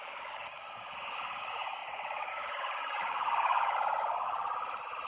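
Police car siren wailing, its pitch sweeping up and down with a fast warble, swelling to its loudest nearly four seconds in.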